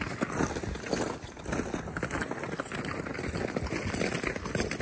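Footsteps crunching on the granular crust of glacier ice, a dense run of short, irregular crunches.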